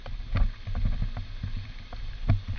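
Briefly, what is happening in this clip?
Water splashing and sloshing, with irregular knocks and a steady low rumble.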